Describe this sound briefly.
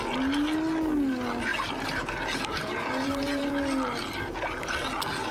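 Chocolate milk being stirred in a saucepan on a gas burner: steady swishing of the liquid with light clicks of the spoon against the pot.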